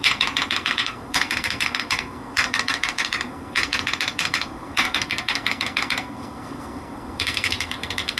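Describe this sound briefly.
Typing on a KMG B60 60% mechanical keyboard with Clackbits switches on an aluminium plate and ABS GMK Masterpiece keycaps.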